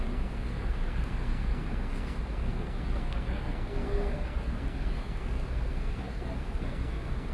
鼓山區惠安里, Kaohsiung City - The river yacht
The river yacht, Traffic Sound
Sony PCM D50+ Soundman OKM II
Kaohsiung City, Taiwan, 21 May 2014